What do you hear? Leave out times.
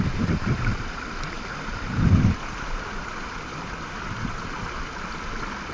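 Small mountain stream rushing steadily over rocks and a little cascade, with a few dull low thumps from the microphone of a body-worn camera.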